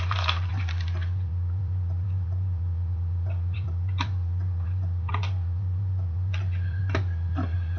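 Trading cards handled by hand. A brief crinkling ends about half a second in, then a few soft, isolated clicks and taps over a steady low hum.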